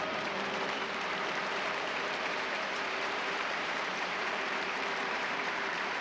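Theatre audience applauding steadily, starting as the orchestra stops at the beginning.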